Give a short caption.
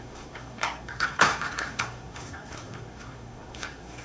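Irregular plastic clicks and knocks from hands working on an RC truck's chassis while taking out its hard-case LiPo battery pack.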